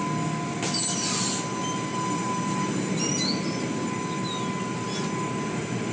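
Automatic tunnel car wash machinery running, heard from inside a car: a steady mechanical hum with a constant high whine and spray noise. A burst of hiss comes about a second in, and a few short high squeaks come around the middle.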